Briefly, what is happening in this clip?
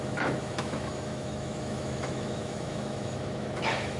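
Forklift engine idling steadily.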